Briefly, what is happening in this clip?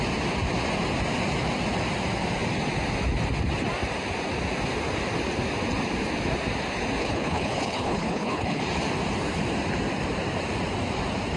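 Ocean surf breaking on a sandy beach: a steady wash of wave noise.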